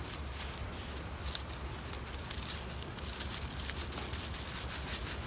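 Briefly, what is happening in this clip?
Dry leaf crinkling and scraping on rough pavement as a cat paws and bites at it, in irregular small crackles, over a low steady rumble.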